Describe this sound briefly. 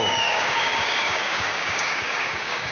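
Audience applauding, the clapping slowly dying away.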